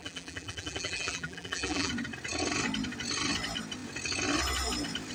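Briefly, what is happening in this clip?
Motorcycle engine at a cold start after two days standing: a rapid, uneven mechanical ticking and clatter that rises and falls in level.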